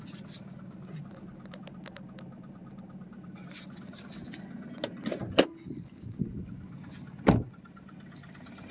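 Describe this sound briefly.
2012 Hyundai Veloster's 1.6-litre four-cylinder idling with a rapid, even knock, which the owner takes for a worn wrist pin.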